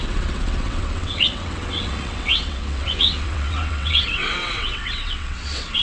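Birds chirping: short, sharp chirps repeat about once a second, with a longer, wavering call about two-thirds of the way through, over a steady low rumble.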